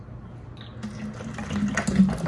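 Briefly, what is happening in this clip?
Blended mango drink pouring from a blender jar into a larger container.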